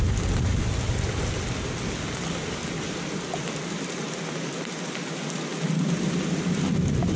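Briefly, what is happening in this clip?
Thunder rumbling in a rainstorm.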